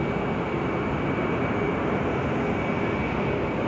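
Parked Boeing 747 freighter running with its power on: a steady loud rush with a constant high whine over it.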